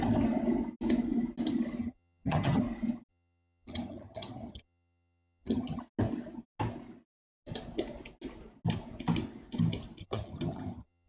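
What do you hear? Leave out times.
Computer keyboard and mouse clicks in short irregular bursts while a 3D model is edited in Blender, each burst cutting off abruptly to silence, with a faint low hum under the clicks.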